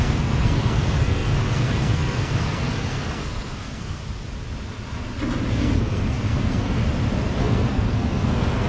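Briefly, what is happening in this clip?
Pacific surf breaking and washing up the sand in a steady rush, with a heavy low rumble of wind on the microphone.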